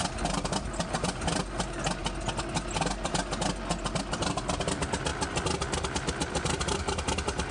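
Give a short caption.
Farm tractor diesel engines cold-starting and running.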